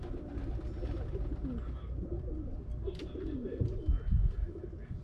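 Several pigeons cooing over one another, low wavering coos overlapping throughout. A single sharp click sounds a little past halfway.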